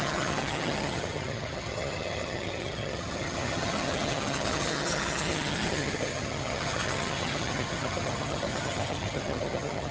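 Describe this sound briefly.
Autorack cars of a freight train rolling past close by.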